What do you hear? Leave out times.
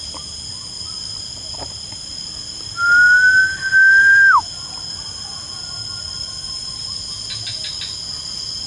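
Steady insect chorus of crickets, several shrill high-pitched drones.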